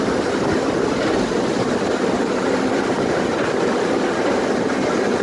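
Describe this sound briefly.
Steady noise of a Tatra T3SU tram car, heard from inside the passenger compartment.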